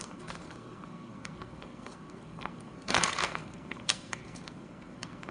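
Plastic bag of shredded cheddar crinkling as a hand reaches in for cheese, with soft scattered rustles and one louder crinkle about two and a half seconds in, followed shortly by a sharp click.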